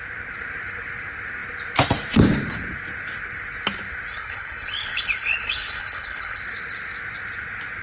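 A bow shot: a sharp snap of the release about two seconds in, then less than half a second later a louder sharp crack with a brief ringing tail as the arrow strikes the target. Birds chirp and trill throughout, busiest after the shot.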